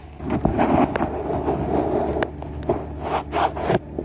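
Rubbing and scraping handling noise with scattered sharp clicks, as the camera is moved in close among the engine parts.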